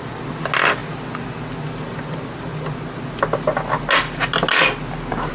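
Small metal lock pins from a Mul-T-Lock cylinder clicking and clinking as they are handled and dropped into a pin tray: one sharp click about half a second in, then a cluster of light clinks near the end with two louder ones.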